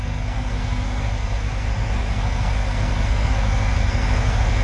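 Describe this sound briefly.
Engine and propeller drone of a light single-engine high-wing airplane in flight.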